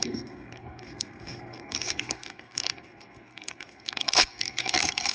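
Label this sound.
foil wrapper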